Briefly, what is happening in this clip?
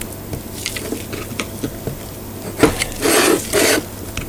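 Bent screwdriver clicking and scraping against a screw and the metal swing bar of an Emotator 1200 rotator during disassembly.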